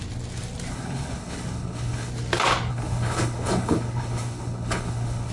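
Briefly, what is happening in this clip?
Cardboard shipping boxes being handled and opened on a concrete floor: cardboard sliding, flaps scraping and rustling, with a few sharp knocks.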